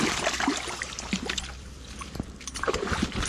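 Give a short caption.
Rustling and scattered knocks of a person moving and crouching on a rocky, overgrown bank with a body-worn camera.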